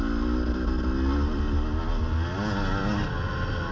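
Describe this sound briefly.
Motocross bike engine running hard under the rider, with a steady low rumble.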